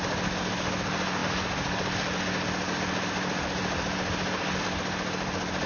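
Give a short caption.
Sikorsky H-34 helicopter running, with its nine-cylinder Wright R-1820 radial piston engine and turning main rotor making a loud, steady drone.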